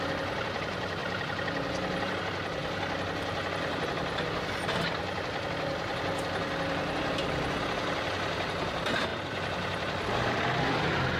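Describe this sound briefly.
John Deere compact tractor's engine running steadily as it drives its front loader with pallet forks up to a log pile, with a couple of sharp clicks along the way.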